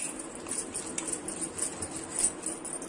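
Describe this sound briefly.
A hot ragi mudda (finger-millet dough ball) being shaped and turned by wet hands on a steel plate.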